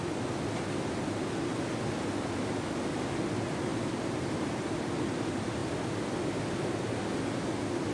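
Torrent of water rushing through a narrow rock gorge, a steady loud rush with no pauses.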